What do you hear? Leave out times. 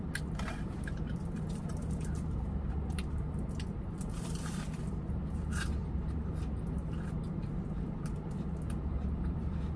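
Close-up mukbang eating sounds.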